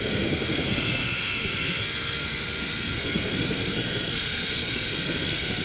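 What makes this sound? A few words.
RC helicopter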